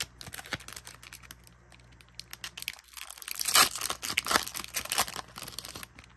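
Foil wrapper of a Pokémon booster pack crinkling in the hands, then torn open by hand with a burst of louder crackling about halfway through. Quieter rustling follows as the cards are pulled out.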